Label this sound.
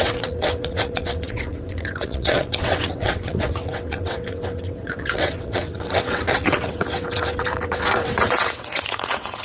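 snack bag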